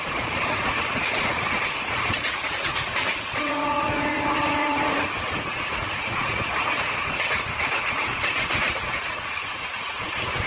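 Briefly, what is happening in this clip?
Passenger train running fast on the rails, heard from an open coach window: a steady rushing of wind and wheels with many short clicks from the track.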